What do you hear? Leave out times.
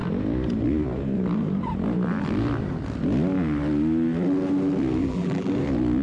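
Onboard sound of a 450cc four-stroke motocross bike engine being raced. It revs up hard and drops back again and again.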